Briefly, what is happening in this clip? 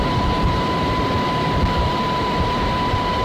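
UH-60 Black Hawk helicopter hovering, heard from its open cabin door: a loud, steady rush of rotor and engine noise with a constant high whine running through it.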